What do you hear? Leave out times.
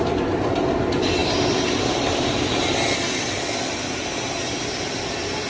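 Jigsaw puzzle breaking and bagging machine running: a loud, steady mechanical din from its motors and conveyors.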